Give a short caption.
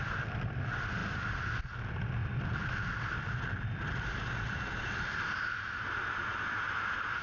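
Freefall wind rushing over the camera's microphone during a skydive: a loud, steady roar of air.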